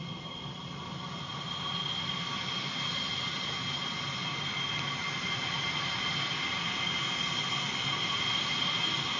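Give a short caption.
F-15E Strike Eagle's twin turbofan engines at taxi power: a steady high-pitched whine over a rushing hiss, growing louder as the jet taxis closer.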